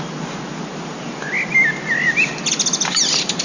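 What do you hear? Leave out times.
Birds chirping over a steady outdoor hiss.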